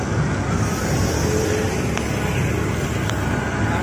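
Steady rumble of road traffic, with two faint clicks about two and three seconds in.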